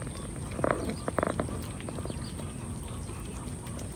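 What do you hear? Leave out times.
Cats chewing and tearing raw fish, heard as scattered small clicks and crunches over a steady low outdoor rumble and a constant high whine.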